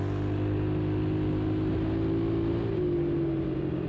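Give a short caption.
Motor vehicle engine running continuously.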